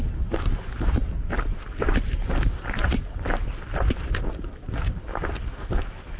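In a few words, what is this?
footsteps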